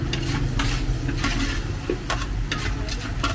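Metal ladle stirring chili sauce in an aluminium wok, the sauce sizzling, with several sharp scrapes and clicks of the ladle against the pan over a steady low hum.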